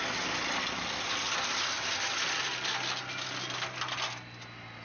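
Tractor-mounted HUMUS flail mulcher shredding vine prunings: a loud, dense crackling and splintering of wood over the tractor engine's steady hum. About four seconds in the crackle drops away, leaving a quieter steady engine hum.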